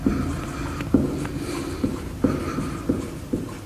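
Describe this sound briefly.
Whiteboard marker writing on a board.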